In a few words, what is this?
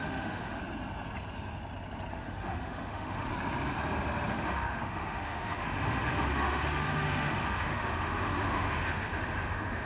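truck engine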